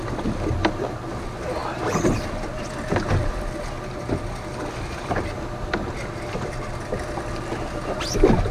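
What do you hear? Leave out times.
Small waves lapping and slapping against the hull of a small open boat at rest, with many irregular short knocks.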